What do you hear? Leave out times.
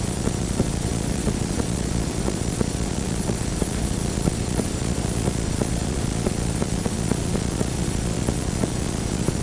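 Steady electrical hum and buzz with a hiss over it, dotted with frequent small clicks: the playback noise of a blank, unrecorded stretch of videotape.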